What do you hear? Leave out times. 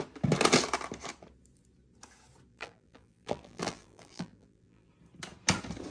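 Plastic storage containers and a cardboard box of number cards being shifted and set into a wooden drawer.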